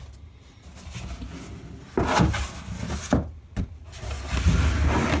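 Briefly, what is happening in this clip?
Corrugated cardboard being folded and handled on a table: rustling and scraping with a few sharp knocks.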